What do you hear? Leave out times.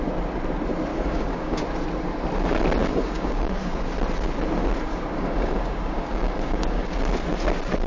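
Steady rushing road and wind noise inside a moving Chevrolet Cobalt sedan.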